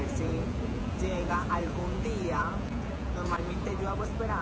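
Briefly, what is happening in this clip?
A woman talking over a steady low rumble.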